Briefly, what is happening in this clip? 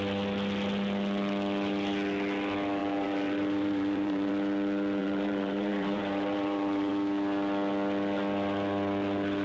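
Steady drone of a de Havilland DHC-6 Twin Otter's twin turboprop engines and propellers, heard loud from inside the cabin as a constant low hum with a strong fixed pitch.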